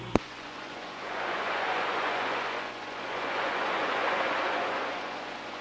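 CB radio receiver hiss on an empty channel after the other station unkeys, with a sharp click about a third of a second in. The static swells and fades twice.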